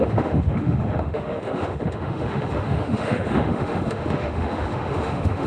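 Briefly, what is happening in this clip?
Wind noise on the microphone of a moving motorcycle, with the motorcycle's engine running underneath as it rides along.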